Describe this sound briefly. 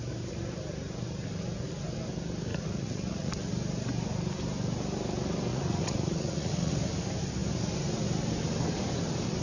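Steady low outdoor rumble, like distant traffic or wind on the microphone, swelling slightly mid-way, with two faint clicks.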